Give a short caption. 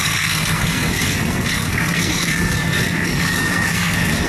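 GRU 20 diesel-electric locomotive accelerating a passenger train under load, heard from the coach just behind it: steady engine and wheel rumble with a faint high whine.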